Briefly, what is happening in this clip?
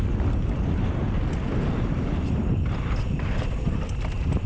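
Wind buffeting the microphone: a loud, steady rumbling rush with small rises and dips.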